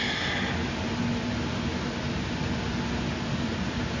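Steady mechanical hum and hiss of room background noise, with a short hiss about a quarter second in.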